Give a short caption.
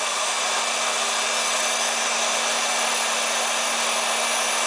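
Small hobby CNC router milling Depron foam: its spindle motor running steadily while a vacuum cleaner hose sucks away the foam chips, a steady whirring hiss with a constant low hum.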